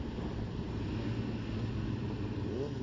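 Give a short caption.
Onboard sound of a sport motorcycle's engine running while riding, over road and wind rumble.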